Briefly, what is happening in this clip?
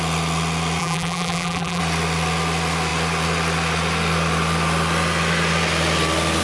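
Diesel tractor engine running under load as the cage-wheeled tractor puddles a flooded paddy field.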